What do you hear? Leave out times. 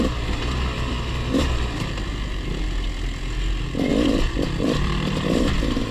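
Off-road motorcycle engine running under load on a rough dirt trail, its pitch rising and falling again and again as the throttle is opened and closed, with the rattle of the bike over stony ground.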